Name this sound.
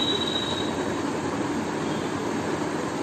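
whiteboard marker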